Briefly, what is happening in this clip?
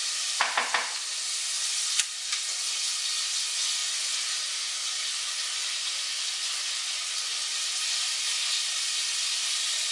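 Diced onion sizzling in melted butter in a stainless steel saucepan, a steady frying hiss that starts as the onion drops into the pan. A few short scrapes and taps of a silicone spatula stirring it.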